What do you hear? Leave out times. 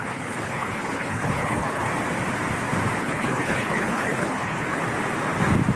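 Water pouring over a long, low weir and churning through the shallows below it: a steady rushing sound.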